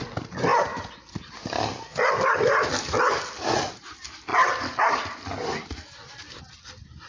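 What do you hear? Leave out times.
Small dog barking in bursts while going at a horse.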